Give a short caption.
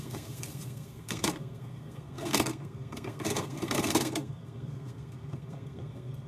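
Chopped tomatoes sizzling in a stainless steel frying pan as a silicone spatula stirs them.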